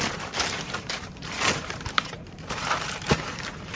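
Paper wrapping rustling and crinkling in irregular bursts, with a few sharper crackles, as a pair of shoes is unwrapped by hand.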